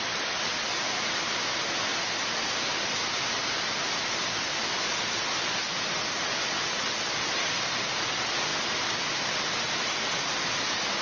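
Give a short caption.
Steady, even noise of a warehouse packing line, mostly the rush of air from the row of fans on an overhead air-pillow hopper, with conveyor machinery running underneath.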